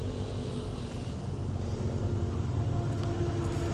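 An engine running steadily: a continuous low drone with no change in speed.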